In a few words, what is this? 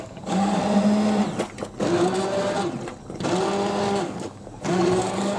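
stick blender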